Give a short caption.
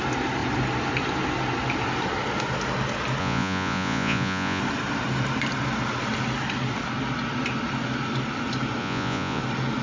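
Battered shrimp sizzling in hot oil in a frying pan, with scattered small pops of the oil over a steady low hum.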